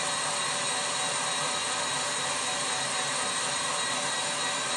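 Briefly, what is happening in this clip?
Stand mixer motor whining steadily at high speed as it beats a bavarois mixture.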